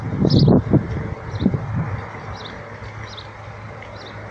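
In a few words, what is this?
plastic bottle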